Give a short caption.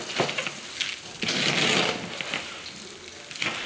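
Wooden spoon stirring dry Coco Pops in a bowl: the puffed rice cereal crackles and rustles in irregular strokes while melted copha is poured in.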